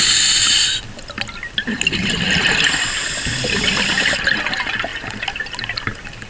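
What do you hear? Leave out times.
Scuba diver breathing through a regulator underwater, several slow breaths.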